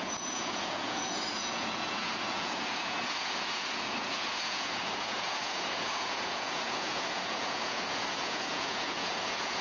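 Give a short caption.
R46 subway train pulling into an underground station and running past along the platform, a steady loud rumble of wheels on rails.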